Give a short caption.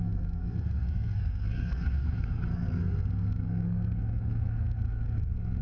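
Chevrolet Camaro SS's LS1 V8, fitted with long-tube headers and an SLP Loudmouth exhaust, starts with a sudden flare and settles into a loud, steady idle.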